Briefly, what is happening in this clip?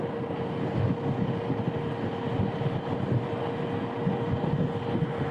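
Wind on the microphone and tyre-on-road noise from an Ola S1 Pro electric scooter moving at speed while towed by a motorcycle.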